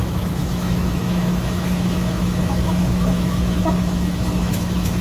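Small electric motor of an automatic chicken coop door running steadily with a low hum, sliding the door shut after its light sensor is covered.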